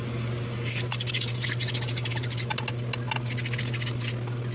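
Small plastic brush scrubbing inside the pressure relief valve bore of a Gen VI 454 big-block Chevy oil pump, in quick scratchy strokes that start about a second in. It is cleaning out the passage where the relief valve plunger was binding. A steady low hum runs underneath.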